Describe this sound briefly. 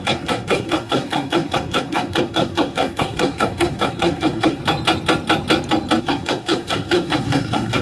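Hydraulic rock breaker on a Hyundai excavator hammering into rock.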